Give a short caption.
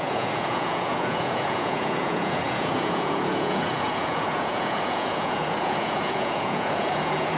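Passenger train passing close by at speed.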